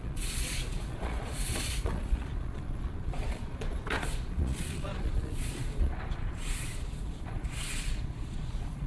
09.09.2008 20:15
fischstand weg, arbeiter kehren die strasse
fish stand gone, workers cleaning the street
berlin, 9 September 2008